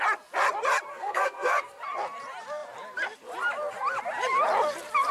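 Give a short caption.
A team of sled huskies barking and yipping.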